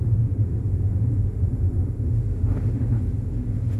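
Inside the cabin of an automatic sedan driving slowly: a steady low rumble of engine and tyres with a constant hum.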